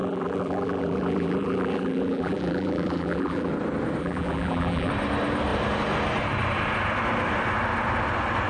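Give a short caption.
EH Holden's 350 small-block Chevrolet V8 running under load and revving through the gears: its pitch climbs repeatedly and drops back at each change.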